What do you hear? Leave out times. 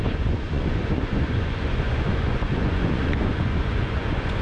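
Steady wind buffeting the microphone, a continuous low rumble and rush without breaks.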